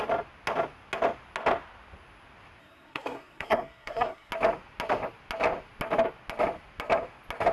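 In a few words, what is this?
tool blows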